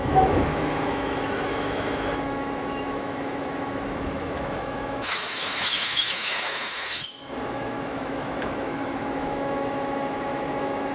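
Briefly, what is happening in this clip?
Mazak CNC lathe running a tapping cycle with a floating tap holder.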